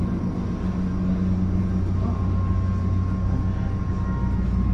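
Steady low machinery hum inside a car ferry: the ship's engines and ventilation drone evenly, with a few faint steady tones above.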